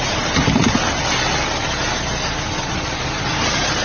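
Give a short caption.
Fabric of a backpack rubbing and rustling against a body-worn camera's microphone, with a few soft knocks as it is handled, over a steady background hum.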